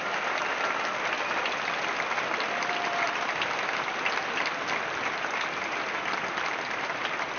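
A large concert audience applauding steadily, many hands clapping together.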